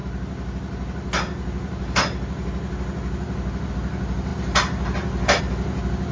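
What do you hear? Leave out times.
Band sawmill's engine running steadily.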